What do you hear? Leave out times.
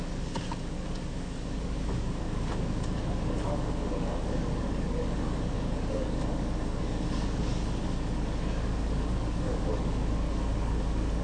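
Car engine idling with a steady low rumble, heard from inside the stopped car.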